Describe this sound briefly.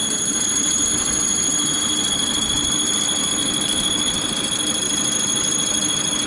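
Yaskawa SGMG-13ASA AC servo motor running under test, giving a steady high-pitched whine with several overtones over a lower hum.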